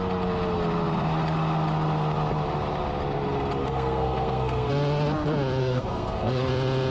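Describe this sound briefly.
Two-stroke 250 cc quad engine running under way at a steady throttle, its pitch sagging slowly.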